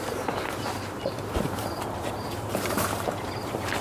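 Footsteps and rustling through dry brush and branches, with a few light snaps and clicks, over a faint steady hum.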